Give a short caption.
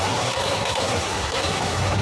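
JR Shikoku 2700 series diesel limited express train passing close by, its wheels clicking rapidly over rail joints under a low engine hum.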